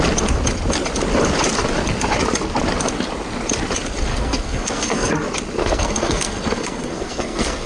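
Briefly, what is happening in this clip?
Mountain bike descending a rough, dusty trail: tyres rolling over dirt and rocks, with frequent clicks and rattles from the bike being bumped about, and wind buffeting the microphone. The sound starts abruptly at a cut.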